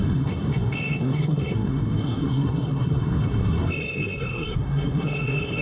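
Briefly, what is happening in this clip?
Steady low rumble of engines and street traffic.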